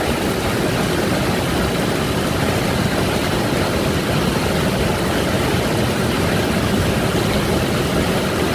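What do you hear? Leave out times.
Heavy downpour of rain and hail on a street and parked cars, a dense, steady hiss.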